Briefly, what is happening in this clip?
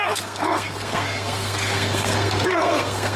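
People's voices calling out in short swooping shouts over a steady low hum, with a few sharp short knocks or clinks among them.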